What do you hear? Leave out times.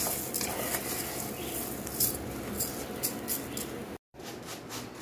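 Kitchen clatter: utensils and pots clinking in short knocks over a steady hiss.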